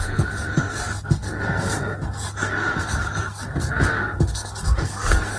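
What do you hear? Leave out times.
Felt-tip marker writing on a whiteboard: faint scratchy strokes of the nib, one after another with brief pauses between them.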